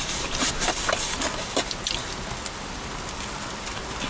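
A person chewing a mouthful of burger with crispy battered fish: a few faint crunches and mouth clicks in the first two seconds, then it goes quiet.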